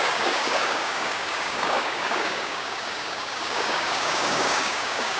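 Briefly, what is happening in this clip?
Ocean surf: waves breaking and washing up a sandy beach.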